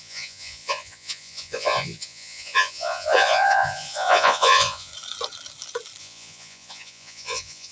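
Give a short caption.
Fried rice sizzling in a frying pan as it is stirred and tossed with a spatula, the spatula scraping and tapping on the pan again and again.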